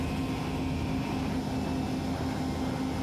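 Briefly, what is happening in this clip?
Rail grinding train working along the track.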